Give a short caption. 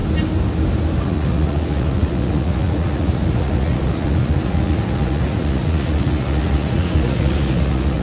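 Diesel train engine running steadily: a continuous low rumble with a steady hum over it.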